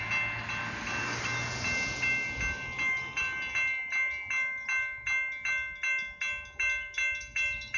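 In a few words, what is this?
crossing bell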